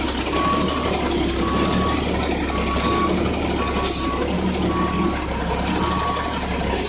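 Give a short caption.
Big truck reversing.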